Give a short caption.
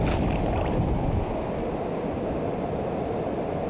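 Steady rush of shallow river water.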